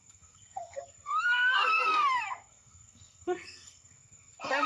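Baby wailing in high-pitched cries: a long one about a second in that falls away at its end, a short one just past the middle, and another starting near the end.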